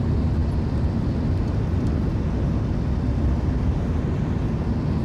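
A car driving at road speed, heard from inside the cabin: a steady low rumble of tyre and road noise with the engine under it.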